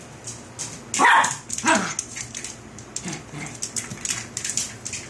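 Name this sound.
puppy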